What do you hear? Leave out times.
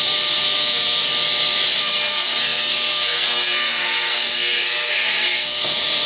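Table saw running steadily while its blade cuts shallow spline slots across the corner of a small mitered wooden box pushed through on a jig.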